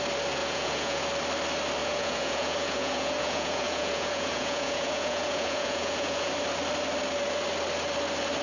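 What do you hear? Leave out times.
Tractor-mounted oscillating fan sprayer at work: engine and fans running steadily, a loud even rush of air and spray with a constant mid-pitched whine.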